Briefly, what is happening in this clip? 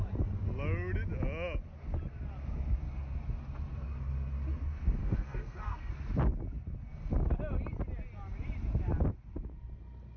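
Mercury outboard motor running with a steady low hum under heavy wind noise on the microphone, with a few brief shouted voices.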